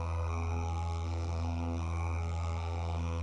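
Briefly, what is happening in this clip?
Single piston engine and propeller of a Cessna Skyhawk 172/180, heard inside the cabin in flight: a loud, steady drone with a deep hum and a constant hiss.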